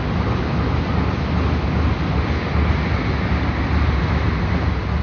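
Wind buffeting the microphone in a steady low rumble, fading near the end.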